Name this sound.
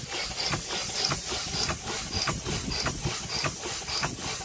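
steam engine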